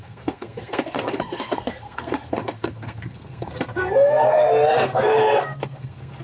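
A hen gives a drawn-out, wavering call about three and a half seconds in, lasting nearly two seconds. Scattered light ticks and taps come before it.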